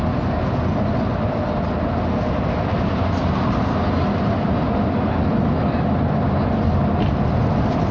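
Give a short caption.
Cabin noise inside a SOR NB 18 articulated city bus driving at speed: a steady drone of engine and tyres on the road.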